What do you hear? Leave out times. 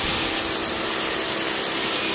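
Kärcher electric pressure washer spraying.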